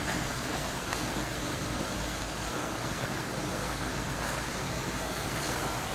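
Tofu and vegetables sizzling steadily in a hot stainless steel skillet, cooked without oil, with a few soft scrapes of a silicone spatula stirring them.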